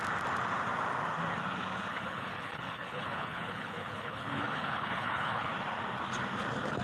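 Steady hum of road traffic, with one sharp knock about six and a half seconds in.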